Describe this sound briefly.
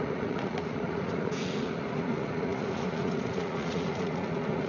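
Outdoor propane burner under a seafood boil pot, running steadily at full heat to keep the pot at a rolling boil.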